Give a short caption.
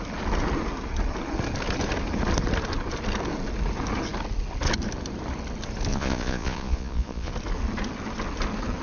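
Mountain bike riding down a dirt singletrack trail: steady rumble of tyres over the ground and wind, broken by frequent knocks and rattles from the bike over bumps.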